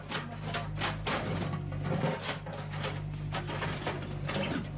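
Mini excavator's engine running steadily while its steel bucket scrapes and digs through broken brick rubble, the bricks knocking and clattering against the bucket and each other many times.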